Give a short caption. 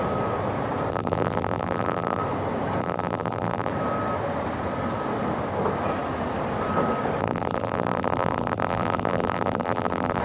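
Distant heavy mining equipment (diesel excavators and haul trucks) running steadily.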